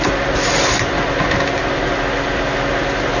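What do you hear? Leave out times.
A paper trimmer's blade drawn through a sheet of cardstock in one short swipe, cutting off its zip strip, with a click just before and after. A couple of small knocks of paper and trimmer being handled follow later.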